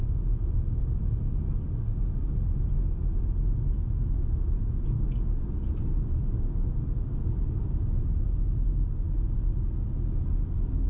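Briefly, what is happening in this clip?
Car driving along a road.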